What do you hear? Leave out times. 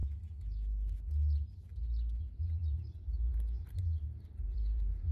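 A guinea pig gnawing a raw carrot, with a few sharp crunchy bites.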